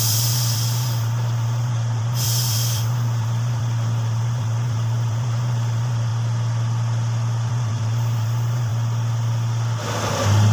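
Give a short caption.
Heavy diesel engine running steadily at a low, even note.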